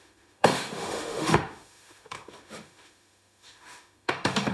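Terracotta roasting pot scraped across a wooden cutting board: a rough rasp of about a second, and a shorter scrape near the end.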